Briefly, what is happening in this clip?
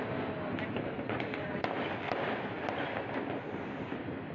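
Many fireworks and firecrackers going off at once across a city.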